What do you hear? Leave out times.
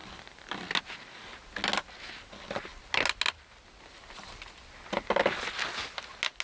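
Hands working at a foil-lined emergency-blanket tarp and cord on a log wall: irregular bursts of crinkling and rustling.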